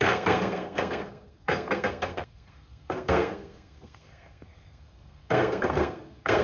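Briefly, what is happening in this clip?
Stones tossed one at a time into a metal wheelbarrow, each landing with a sharp knock and brief ring.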